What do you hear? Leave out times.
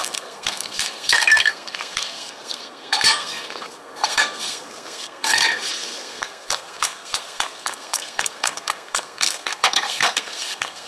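Firewood being split into kindling by batoning: a stick of wood repeatedly knocks on the back of a knife blade driven into thin firewood.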